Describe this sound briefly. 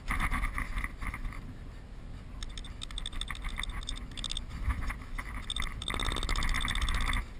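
A hatchet scraping and chopping into snow.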